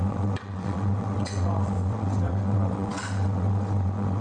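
Three sharp metal taps with a short ring, from the glassblower's hand tool striking against the punty iron and hot glass, over a steady low hum from the glass furnace.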